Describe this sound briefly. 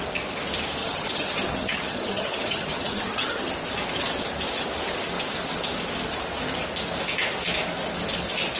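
Steady rain falling, many sharp individual drop hits over an even hiss.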